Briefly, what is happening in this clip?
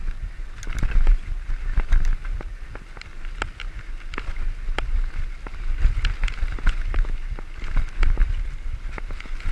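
Mountain bike rolling fast over a dirt and gravel track: rumble and buffeting of wind on the camera's microphone, tyre noise, and frequent sharp clicks and rattles from the bike over bumps.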